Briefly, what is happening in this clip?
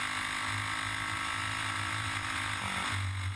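Racing kart's single-cylinder engine at full race pace, heard from on board.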